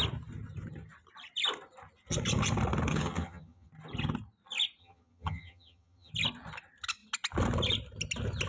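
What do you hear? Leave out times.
Pet budgerigars chirping in short, scattered high calls.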